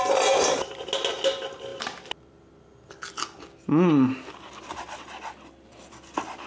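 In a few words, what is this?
french fries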